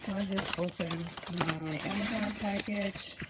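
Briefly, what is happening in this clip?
A plastic mailer bag crinkling as it is handled and a book is pulled out of it.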